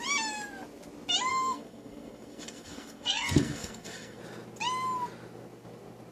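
Young cat (a kitten) meowing four times, short meows a second or two apart, with a brief thump during the third.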